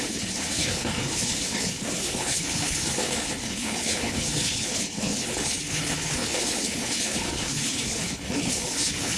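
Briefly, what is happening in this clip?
Long bare copper wire coil being handled and stretched out on a wooden table, its metal turns rattling against each other in two long loud stretches.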